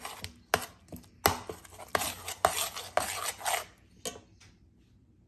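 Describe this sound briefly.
Metal spoon stirring and scraping thick batter in an enamel bowl.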